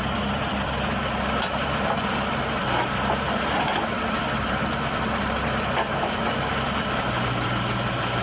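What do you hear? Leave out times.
Bobcat E42 mini excavator's diesel engine running steadily while the machine turns and swings its boom.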